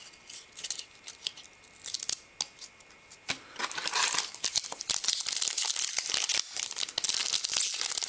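Light rustles and clicks of trading cards being handled, then, from about three and a half seconds in, steady crinkling and tearing of a foil card pack's wrapper as it is pulled from the box and opened.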